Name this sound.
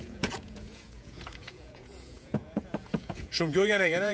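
car door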